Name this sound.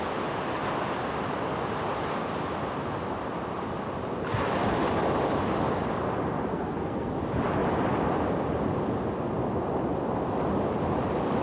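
ocean waves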